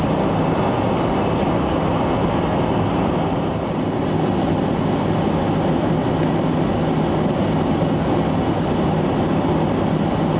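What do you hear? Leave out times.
Jet airliner cabin noise in cruise.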